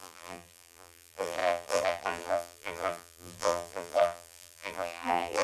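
A utensil scraping and knocking against a frying pan and a wooden chopping board as chopped chillies are pushed into the pan and stirred through onion and garlic. It starts about a second in as a string of clacks and scrapes, with the sharpest knocks around one and a half and three and a half seconds in.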